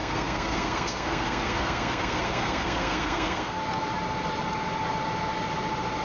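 Fire truck engine running steadily, a constant mechanical hum with a higher steady whine coming in about halfway through.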